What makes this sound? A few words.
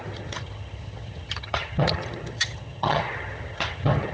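pistol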